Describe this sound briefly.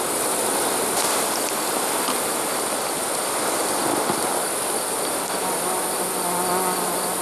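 Summer insects: a steady high chirring of crickets or grasshoppers.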